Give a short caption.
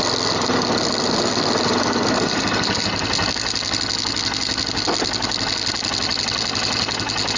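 Quad (ATV) engine running steadily at low speed, its firing pulses even throughout.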